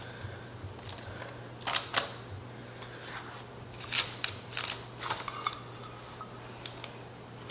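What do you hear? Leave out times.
Scattered soft clicks, taps and rustles at irregular moments as hands crumble streusel topping from a metal measuring cup onto a parchment-lined baking dish, over a steady low hum.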